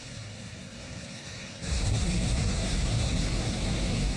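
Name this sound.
ocean waves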